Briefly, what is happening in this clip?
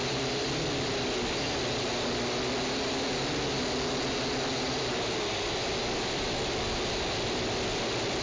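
Small toy-grade quadcopter drone's electric motors and propellers buzzing loudly and steadily, heard through the drone's own onboard camera. The pitch wavers up and down as the drone hovers and manoeuvres.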